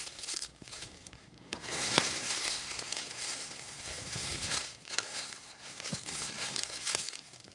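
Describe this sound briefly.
Crinkling and rustling in irregular bursts, with sharp clicks and short pauses.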